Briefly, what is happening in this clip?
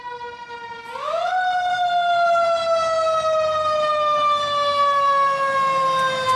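Fire engine siren.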